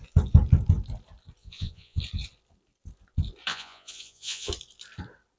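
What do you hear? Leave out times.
Gloved hands patting and rubbing dry spice rub onto a frozen meatloaf on a foil-lined sheet pan: scratchy rustling and crunching with soft pats.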